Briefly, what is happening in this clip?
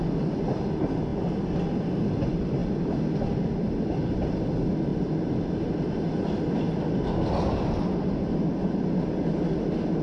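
Passenger train carriage running along the track, heard at its window: a steady rumble of wheels on the rails.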